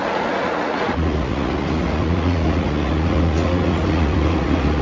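Wind buffeting the microphone at first. From about a second in, a transit bus idles at a stop with a steady low engine hum.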